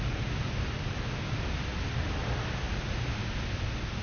a storm arrives (Sony PCM D50, DPA4060)
Berlin, Germany, 5 October 2017